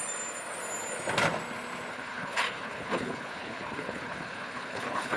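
Heil automated side-loader garbage truck running at the kerb while its hydraulic arm grabs a wheelie bin and lifts it toward the hopper, with a few sharp clanks, the loudest about one and a half and two and a half seconds in.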